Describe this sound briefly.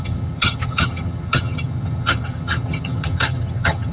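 Fillet knife working through the rib bones of a large trout fillet.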